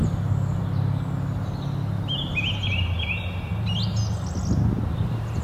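A small songbird singing a quick run of short, repeated chirping notes, then one higher rising note, about one and a half to three and a half seconds in, over a steady low hum.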